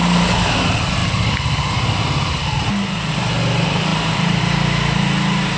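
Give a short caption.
The 200 cc four-stroke, air-cooled engine of a Dinamo Molotov buggy idling with a steady drone.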